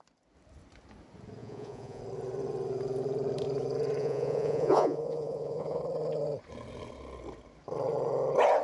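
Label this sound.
dog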